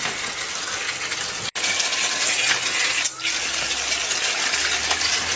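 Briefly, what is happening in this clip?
Water running or pouring steadily.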